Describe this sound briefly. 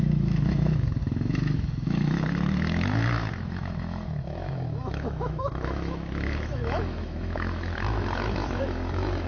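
Dirt bike engine revving hard close by.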